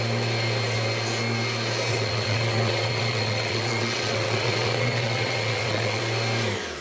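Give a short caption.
Kirby G6 upright vacuum cleaner with standard brush roll running loudly and steadily while pushed in passes over sand-laden deep-pile carpet.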